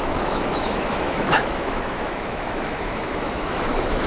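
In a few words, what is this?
surf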